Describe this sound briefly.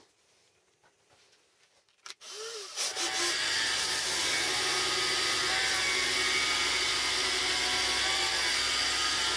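Belt sander running while a small wooden knob, spun in a cordless drill, is pressed against the belt and sanded round.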